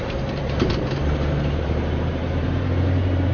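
A van's engine running steadily with road noise, heard from inside the cab while driving, with a low hum and a few faint clicks about half a second in.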